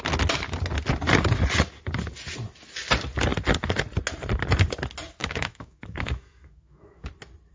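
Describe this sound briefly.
Rustling and rattling of dry dog food being handled for a puppy's meal. Scattered light clicks and taps come first.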